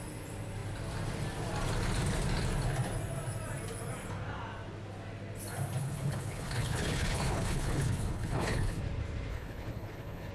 Martin Buber St, Jerusalem - Elevator at Bezalel Academy of Arts and Design
An elevator at Bezalel Academy of Arts and Design.
Stops 3rd floor to 8th floor/
25 March 2019, 15:45